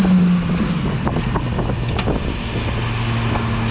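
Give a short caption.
A McNeilus rear-loader garbage truck's diesel engine heard from the rear riding step.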